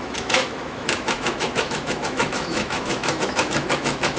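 Obsidian dagger sawing through packing tape on a cardboard box: a few short scrapes, then rapid, even strokes about seven a second from about a second in.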